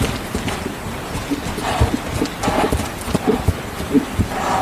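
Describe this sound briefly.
Hoofbeats of a horse moving over grass turf: a run of irregular, dull thuds.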